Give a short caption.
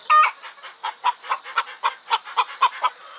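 Chickens clucking in quick runs of short clucks, with a few louder calls now and then.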